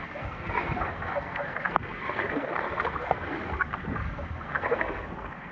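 River water sloshing and splashing around a person wading chest-deep, with small irregular splashes and lapping close to the camera.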